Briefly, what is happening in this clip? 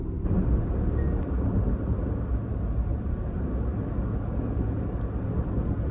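Road noise inside a moving car: a steady low rumble of engine and tyres.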